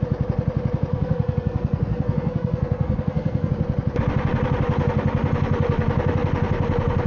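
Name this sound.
boat engine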